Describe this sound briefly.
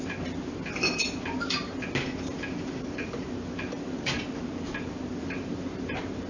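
Scattered light clicks and taps of a plastic spice bottle and measuring spoon being handled while dried minced onion is measured out, over a steady low hum.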